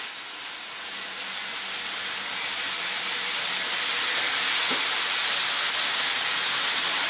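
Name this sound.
hiss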